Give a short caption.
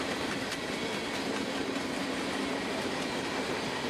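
Empty covered grain hopper cars of a Canadian Pacific freight train rolling past, their steel wheels running on the rails in a steady, unbroken noise.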